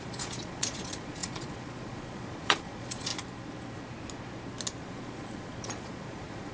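Small plastic model-kit parts clicking and clattering as they are picked up, handled and set down on the table: a run of sharp clicks, the loudest about two seconds in.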